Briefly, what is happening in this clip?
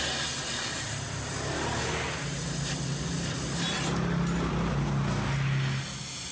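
Electric stick welding of a motorcycle exhaust joint: the arc at the electrode tip sizzles steadily. It breaks off and restarts a few times.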